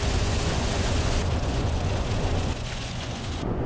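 Steady hiss of rain and wet-road spray against a moving van, over the low rumble of the engine and tyres. The hiss cuts off abruptly near the end, leaving the rumble.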